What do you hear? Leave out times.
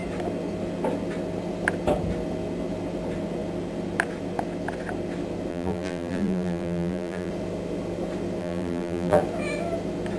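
Cat chattering and chirping up at a fly on the ceiling: the prey-watching sound a cat makes at a fly or bird it has spotted. A dozen or so brief chirps and meows come with pauses between them.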